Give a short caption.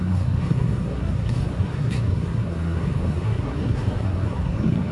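Steady low hum of vehicle engines and traffic around a tire shop, with a few sharp knocks from the tire work. The background changes abruptly several times.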